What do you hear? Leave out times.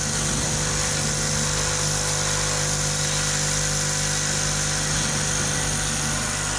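Automatic nylon cable tie machine running: its vibratory bowl feeder hums steadily.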